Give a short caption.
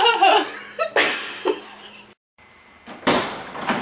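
A few soft knocks.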